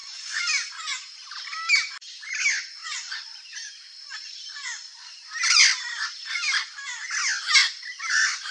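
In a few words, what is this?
parrot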